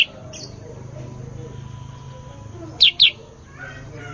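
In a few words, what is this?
bulbul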